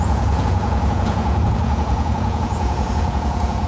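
Steady low rumble with a faint constant hum underneath: outdoor background noise with no distinct event.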